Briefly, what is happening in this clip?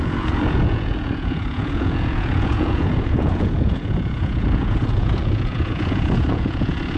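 Dirt bike engine running at trail speed, its pitch rising and falling with the throttle as the bike works over rough ground.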